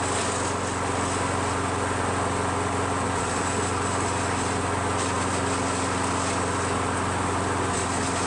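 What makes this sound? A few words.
lawn mower engine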